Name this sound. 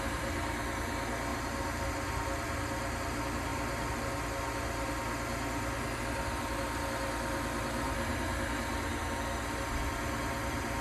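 test machine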